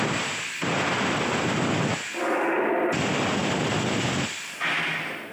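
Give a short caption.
The dump valve of an LHB coach's wheel slide protection system, mounted on a test bench, exhausting compressed air in several loud hissing blasts back to back as it is switched from the control box.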